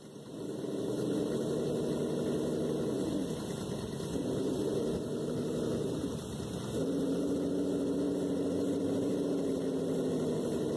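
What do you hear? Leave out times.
Traxxas TRX-4 Defender RC crawler's electric motor and gear drivetrain whining under throttle as it crawls over roots and a plank. The pitch rises and falls as the throttle changes.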